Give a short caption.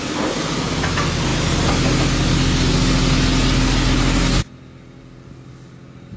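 Water spray hissing at a boat rinse station over a running vehicle engine, growing louder.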